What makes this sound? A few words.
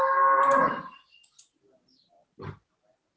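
call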